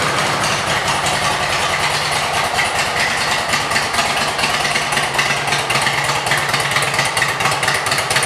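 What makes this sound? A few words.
motorcycle engine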